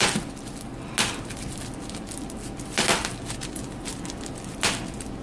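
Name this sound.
bubble wrap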